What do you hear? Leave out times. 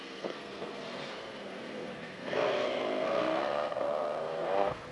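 A motor engine revving, its pitch rising and falling as it speeds up and eases off.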